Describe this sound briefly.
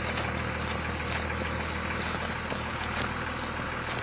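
Outdoor ambience: a steady high chirring of insects such as crickets over a low steady hum, with a few faint clicks.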